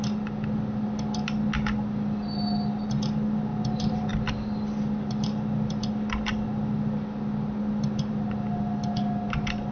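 Computer keyboard and mouse clicked in irregular, scattered taps, several coming in quick pairs, over a steady low hum.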